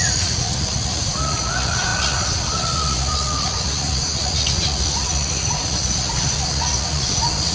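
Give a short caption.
Outdoor ambience of insects droning steadily at a high pitch over a low rumble.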